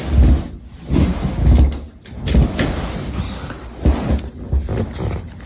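A deck of tarot cards being picked up and handled: irregular rustling and card clicks with soft knocks and bumps against the surface.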